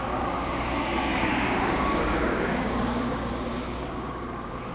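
A vehicle passing by: a rushing noise that swells to a peak in the middle and fades away.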